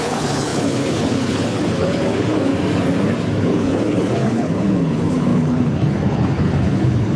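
Engines of several dirt-track modified race cars running hard around the oval, their pitch rising and falling as they accelerate down the straights and lift for the turns.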